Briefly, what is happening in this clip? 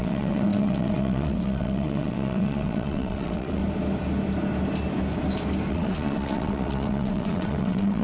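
Cabin sound of a Mercedes-Benz Citaro G articulated bus with Voith automatic gearbox under way.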